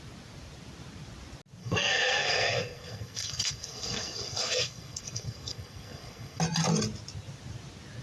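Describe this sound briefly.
Two long breathy sighs.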